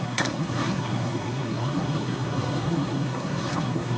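Slotted metal spoon stirring a thick oxtail stew in a stainless steel pot, with one sharp clink against the pot under half a second in, over a steady low hum.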